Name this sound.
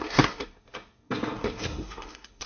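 card pack wrapper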